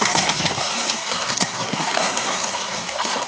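Many fish thrashing at the surface inside a crowded net, a dense, irregular run of small splashes.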